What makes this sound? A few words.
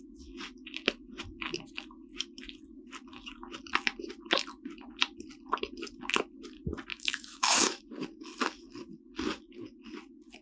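chewing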